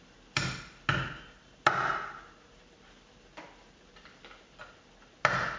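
Cleaver chopping through a lobster's legs onto a wooden cutting board: three sharp chops about half a second in, then after a pause two more near the end, each with a short ring after the strike.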